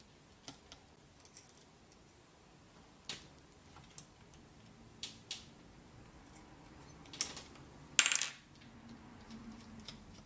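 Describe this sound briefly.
Scattered small clicks and light metallic taps of tiny metal parts and a precision screwdriver on an opened iPhone 7, as its battery connector bracket is fitted and screwed down. There are a dozen or so of them, a few sharper than the rest.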